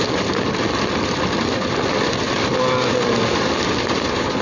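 Heavy rain drumming on the roof and windshield of a moving car, heard from inside the cabin, with tyres hissing on the wet road. A brief faint tone sounds about three seconds in.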